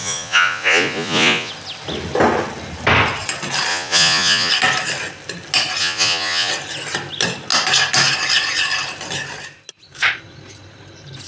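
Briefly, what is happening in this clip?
Metal spoon stirring and scraping tomato sauce in a stainless steel saucepan, with irregular clinks of the spoon against the pan, some of which ring briefly.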